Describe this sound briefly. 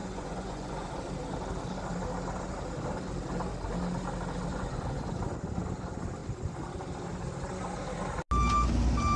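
Case 721F wheel loader's diesel engine running steadily.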